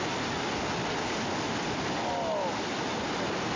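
Loud, steady roar of a swollen, muddy river rushing through a breaking standing wave, whitewater churning over logs and branches.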